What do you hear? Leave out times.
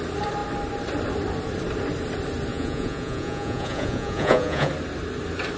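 Heavy diesel machinery running steadily as an excavator loads a dump truck, with a few sharp knocks and clatters scattered through.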